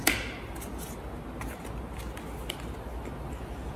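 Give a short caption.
Playing cards being handled: scattered sharp flicks and snaps of the cards.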